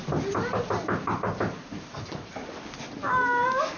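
A quick run of short, high vocal sounds, about eight in under two seconds, then a drawn-out "A-a" from a girl's voice near the end.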